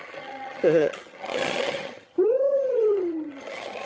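A young child's voice: a short laugh about a second in, then a loud, drawn-out squeal that rises and then slowly falls in pitch.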